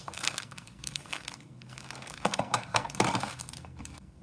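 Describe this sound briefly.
Hands tidying a desk: irregular rustling and crinkling as items are handled, with light clicks and knocks as things are moved and set down.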